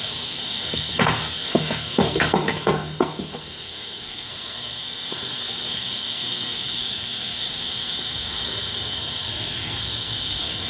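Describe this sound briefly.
Thin metal tool clicking and scraping against the rotor and vanes of a Hutchens air sander's air motor as the dirty, gummed-up vanes are pried loose.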